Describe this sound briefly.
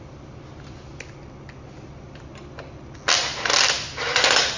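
Makita 12 V cordless impact driver driving screws into the tool housing in several short runs, each growing louder into rapid hammering and stopping abruptly as the screw seats, with small clicks of screws and parts being handled in between.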